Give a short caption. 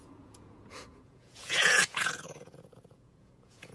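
French bulldog puppy howling in a few short, loud cries.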